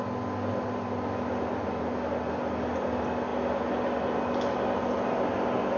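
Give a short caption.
Monarch engine lathe running with a large Morse-taper twist drill cutting into a crane sprocket spinning in the chuck. A steady grinding cutting noise sits over the lathe's gear hum and grows gradually louder.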